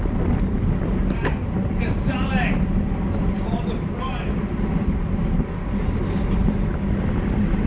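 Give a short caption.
Wind rushing over a bike-mounted camera microphone at racing speed of about 42 km/h, with tyre and road noise from the bicycle in a criterium group.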